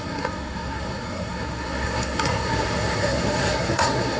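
Small metallic clicks and knocks from parts being handled in an open motorcycle engine crankcase, with one sharp metal click about three and a half seconds in, over a steady low rumble.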